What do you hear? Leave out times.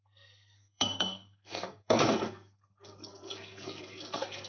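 A metal spoon clattering against dishes a few times.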